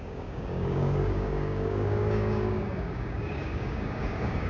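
Vehicle engine running and growing louder about a second in, then holding steady.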